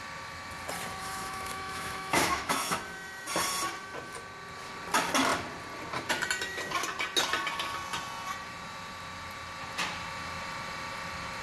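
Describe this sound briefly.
SYP9002 hydraulic rice cake popping machine running its production cycle.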